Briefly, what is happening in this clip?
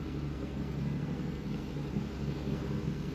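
A small fishing boat's motor running under way, over the rush of water and wind.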